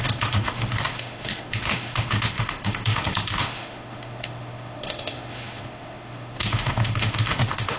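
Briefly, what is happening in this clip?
Typing on a computer keyboard.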